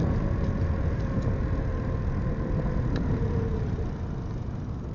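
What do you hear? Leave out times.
Bicycle rolling along an asphalt trail: steady wind and tyre rumble.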